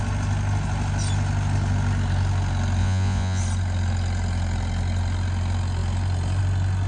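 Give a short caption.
Diesel engine of earthmoving machinery running steadily, with a few faint sharp clicks over the hum.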